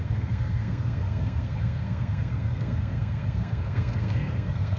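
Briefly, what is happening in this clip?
Steady low vehicle rumble.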